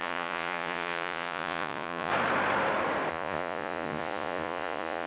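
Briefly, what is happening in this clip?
Locomotive-hauled passenger trains rolling over a concrete railway bridge, heard at a distance.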